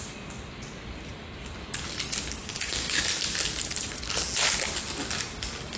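Foil wrapper of a Pokémon TCG booster pack crinkling as it is handled and opened. The crackling starts about one and a half seconds in, runs in quick irregular bursts with the loudest near the middle, and gives one more burst near the end.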